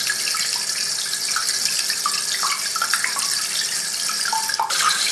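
Steady hiss, brightest in the treble, with faint short chirps scattered through it and a sharp click about four and a half seconds in.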